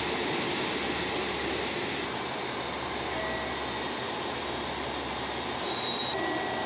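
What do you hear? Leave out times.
JR KiHa 185 series diesel railcar train rolling in close past the listener, its diesel engine running with a low hum under the rumble of the wheels on the track.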